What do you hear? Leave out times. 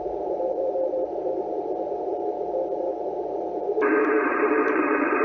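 ICOM IC-746 shortwave transceiver receiving in CW mode.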